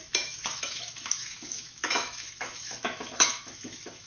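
Curry leaves and chilli powder sizzling in hot oil in a small tempering pan, with a spoon scraping and clicking against the pan several times as it is stirred.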